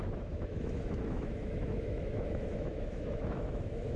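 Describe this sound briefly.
Wind buffeting the microphone of a camera on a moving bicycle, over a steady road rumble, with frequent short clicks and rattles.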